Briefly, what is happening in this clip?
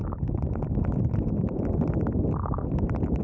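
Wind rushing and buffeting over a helmet-mounted 360 camera's microphone while cycling, with many dense, irregular sharp ticks on top.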